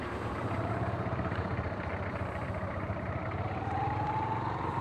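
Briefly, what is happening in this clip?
Yamaha YBR-G's single-cylinder engine running at low speed in slow traffic, with a wavering engine note rising and falling.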